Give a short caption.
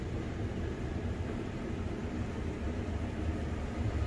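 Case IH 7240 combine running steadily while harvesting corn, heard from inside the cab.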